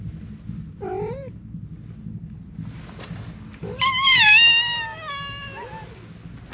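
Stray cats meowing: a short meow about a second in, then a loud, long meow about three and a half seconds in that falls away slowly.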